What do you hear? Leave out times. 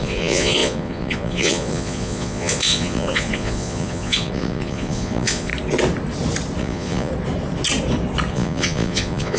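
Close-miked eating sounds: chewing and mouth noises.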